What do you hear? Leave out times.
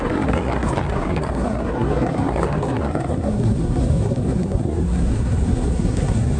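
Table fan running steadily at full speed, its motor freshly oiled and no longer slow. The airflow buffets the microphone with a loud, steady rumble.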